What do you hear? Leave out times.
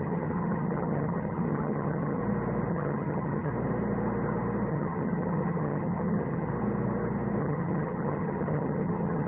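Low, steady hum and hiss of an old, narrow-band recording of a quiet church room.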